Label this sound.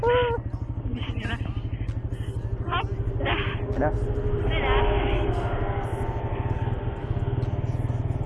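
motorcycle engine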